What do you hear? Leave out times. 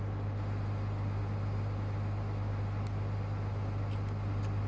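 A large engine running steadily at idle, a deep constant hum that holds the same pitch throughout.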